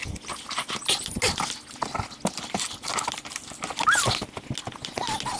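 Scattered scuffs and knocks of a person clambering out of a hollow tree trunk and running off, with a brief high rising-and-falling cry about three and a half seconds in and a run of short chirping notes near the end.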